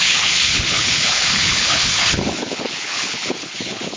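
Steam tank locomotive blowing steam out at track level in a loud, steady hiss that cuts off sharply about two and a half seconds in, leaving a softer, uneven hiss.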